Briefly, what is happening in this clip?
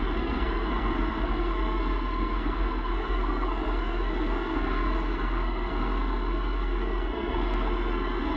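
Motorcycle engine running at low speed.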